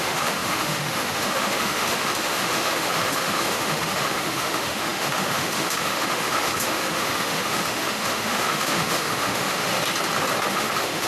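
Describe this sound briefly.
Steady rain falling, with many small drop ticks and a faint steady hum under it.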